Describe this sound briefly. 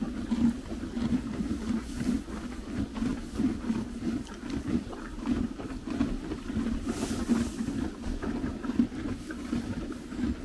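Ponies eating hay at a feeding rack: steady chewing and grinding with the rustle of hay being pulled, and a few louder rustles now and then.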